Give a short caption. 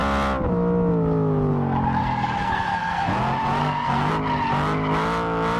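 BMW E92 M3's V8 pulling hard through the revs and dropping sharply on braking and downshifts, over and over, under hard track driving. Its tyres squeal steadily through long stretches as the car slides through corners.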